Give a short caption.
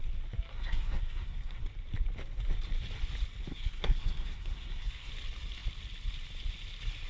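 Mountain bike rattling and knocking as it rides over a rough, rocky dirt trail.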